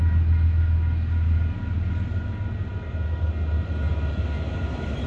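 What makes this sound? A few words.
diesel locomotive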